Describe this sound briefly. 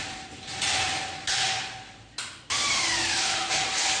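A corded electric drill runs in several bursts while fastening steel ceiling furring channels. It whines steadily while running, and the motor pitch falls away each time the trigger is let go.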